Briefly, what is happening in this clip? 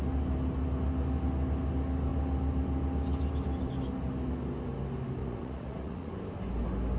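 City bus engine and drivetrain running as the bus drives, heard from inside the passenger cabin.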